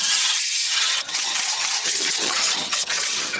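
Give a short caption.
Power tool running in rapid hammering bursts with short pauses, driving the bolts on an exhaust clamp.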